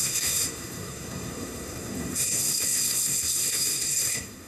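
Meat band saw cutting across a bone-in beef short loin into porterhouse and T-bone steaks: a loud high rasping as the blade goes through bone, ending about half a second in, then a second cut from about two seconds in to just past four. Between the cuts the saw runs with a quieter steady hum.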